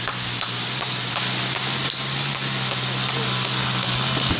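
Sharp, evenly spaced clicks, about two and a half a second, over a steady low hum that stops shortly before the end.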